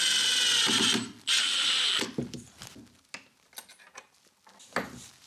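Milwaukee cordless driver whirring as it drives screws into the steel jamb plate of a concealed door closer: one run of about a second and a half, then a shorter second run, followed by a few faint clicks.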